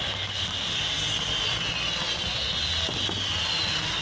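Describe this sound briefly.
Fireworks display.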